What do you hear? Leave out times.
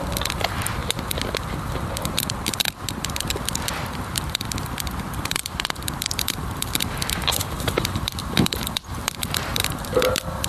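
Wood campfire crackling.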